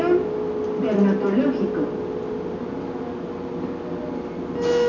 Soundscapes > Urban
Public address system announcing arrival to Dermatológico train station in Guadalajara, México.